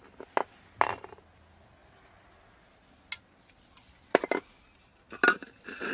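A glass beer bottle and an aluminium beer can knocking and clinking as they are handled and picked up: a few short, sharp clinks about half a second in, then a quick cluster of knocks and a longer scrape-like rattle near the end.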